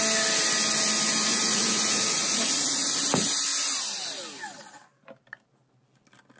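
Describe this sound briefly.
Small electric drill running and boring a hole into a wooden block, with a steady whine.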